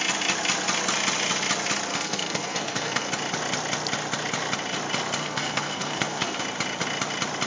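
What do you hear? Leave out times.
1970 Vespa Sprint Veloce's single-cylinder two-stroke engine idling steadily.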